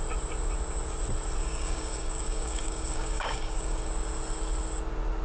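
Insects trilling in a swamp, a steady high-pitched chorus that cuts off suddenly about five seconds in. A single quick falling sweep sounds about three and a half seconds in, over a faint low hum.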